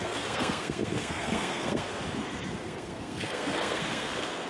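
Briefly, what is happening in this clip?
Small ocean waves lapping and washing up a sandy, pebbly beach.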